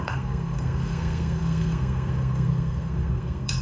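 A steady low mechanical hum runs in the background. A steel spoon clicks against a steel pot shortly after the start and scrapes briefly near the end as sprouts salad is scooped into a bowl.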